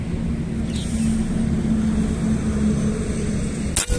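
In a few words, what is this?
air gun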